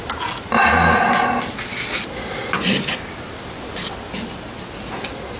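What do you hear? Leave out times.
A fine ink brush scratching and stroking on paper, with scattered light clicks and taps.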